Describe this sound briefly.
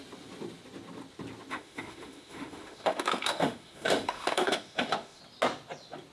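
Irregular small clicks, taps and knocks of a hand tool and the metal latch rods inside an open pickup-truck door, as the door latch linkage is fiddled with.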